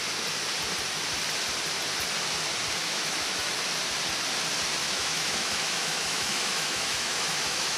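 Steady rushing of a waterfall pouring down a rock face into a pool, heard close to its base.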